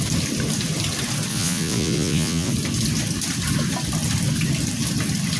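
Steady rain falling, with faint scattered drop ticks over a low, even rumble.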